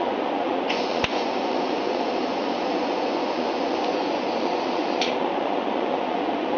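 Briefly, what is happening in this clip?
Steady machine drone, like a shop fan or compressor running.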